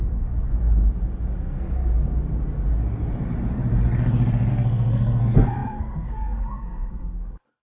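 Dashcam recording of steady road and engine noise, then one sharp crash about five seconds in as a Jeep swerves and tips over right in front of the camera car, followed by a short wavering high screech. The sound cuts off abruptly near the end.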